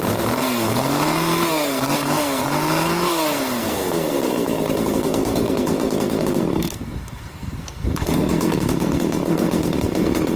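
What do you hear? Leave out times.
Small two-stroke top-handle chainsaw being test-run, revved up and back down to idle again and again.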